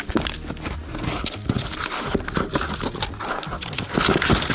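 Clear protective plastic film being peeled off an Apple power adapter, crinkling and crackling with irregular sharp clicks, most dense about four seconds in.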